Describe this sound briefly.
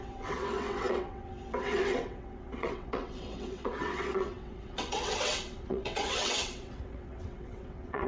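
Repeated short scrapes of a knife drawing chopped hard-boiled egg across a wooden cutting board into a stainless steel pot.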